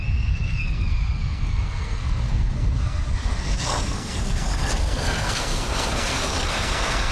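Single F135 turbofan engine of a Lockheed Martin F-35A passing low over the runway with its gear down on a go-around. A high whine slowly falls in pitch, then from about four seconds in a loud rushing roar takes over as the jet draws level.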